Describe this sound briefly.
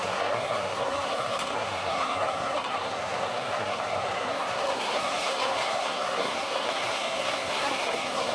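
Morbark 30RXL whole-tree chipper running steadily as it chips logs fed by its loader crane into biomass chips.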